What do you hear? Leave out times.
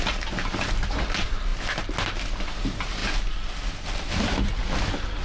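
Trash being rummaged through by hand: rustling of papers and bags, with scattered knocks and clatters as items are moved.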